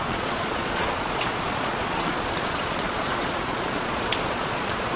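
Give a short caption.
Steady rain falling, an even hiss with scattered sharp drop ticks throughout.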